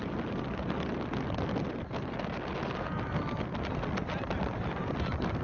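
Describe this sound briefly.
Wind buffeting the microphone aboard a power boat under way, over the steady drone of its engine.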